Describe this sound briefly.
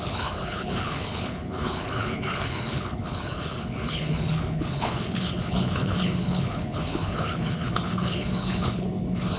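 Knife blade of 14C28N steel being slid back and forth across a coarse Venev resin-bonded diamond sharpening stone with light pressure.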